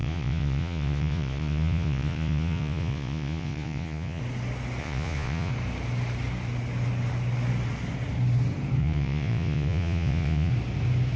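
Twin outboard motors running steadily at speed, a constant low drone, with the rush of water and wind around the hull of the moving speed boat.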